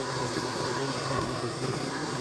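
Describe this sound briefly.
Metal lathe running steadily, turning a test cut in steel with a chip-breaker tool bit.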